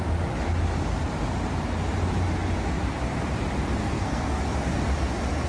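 Steady rush of river water pouring through a channel in a stone weir, with a constant low rumble underneath.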